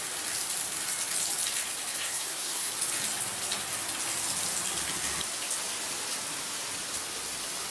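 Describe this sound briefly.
Steady heavy rain: a dense hiss of falling water.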